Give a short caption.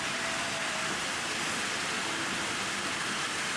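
Car driving over a hail- and slush-covered road, heard from inside the cabin: steady tyre and road noise.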